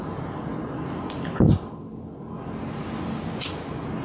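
Handling noise at a fly-tying bench over a faint steady hiss: a dull thump a little over a second in, and a short sharp click near the end.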